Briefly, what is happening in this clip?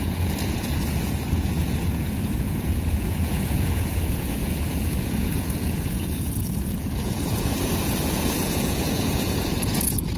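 Gas camping stove burner running steadily under a pot of boiling water, turned up high.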